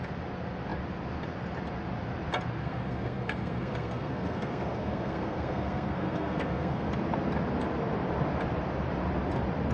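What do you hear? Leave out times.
An engine or motor running with a steady low hum, with a few sharp metallic clicks and taps as a wrench works the brake master cylinder's line fittings.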